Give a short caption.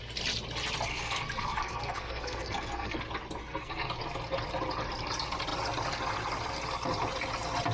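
Tap water running steadily, filling a pet water fountain's plastic reservoir bottle and bowl.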